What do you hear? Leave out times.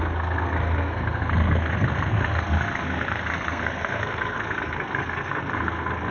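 1990 Toyota Land Cruiser engine idling steadily with an even mechanical clatter.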